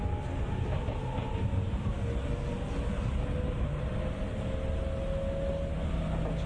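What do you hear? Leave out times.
Tokyu 9000 series electric train's early Hitachi GTO-VVVF inverter whining in several tones that climb in pitch as the train accelerates, over the rumble of the train running on the track.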